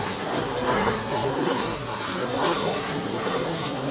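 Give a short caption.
Jet airliner engines at close range. First an Airbus A320's engines, loud and slowly easing.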